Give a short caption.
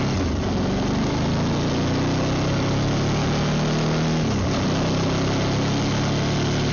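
Motor scooter engines idling at a stop.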